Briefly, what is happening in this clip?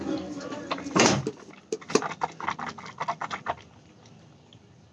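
A metal spoon clicking and scraping in a container as it stirs and scoops coconut oil mixed with turmeric.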